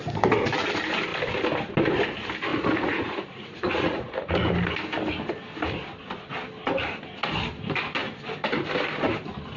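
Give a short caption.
Rottweiler panting and growling as it bites, shakes and pounces on a blue plastic container; the plastic crackles and knocks against the ground in an uneven stream.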